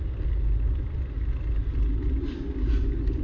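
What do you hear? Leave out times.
Wind buffeting and handling rumble on a moving camera's microphone, a loud, unsteady low rumble, with scattered sharp knocks like footsteps on boardwalk planks and a faint, repeating high chirping.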